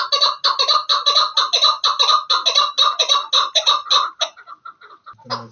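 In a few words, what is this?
chukar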